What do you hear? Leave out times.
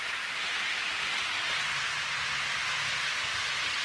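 HO-scale model trains rolling along sectional track, a steady rushing of small metal wheels on the rails with a faint motor hum underneath.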